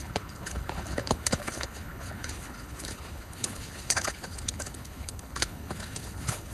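Campfire of small sticks crackling, with sharp irregular pops over a low steady rumble.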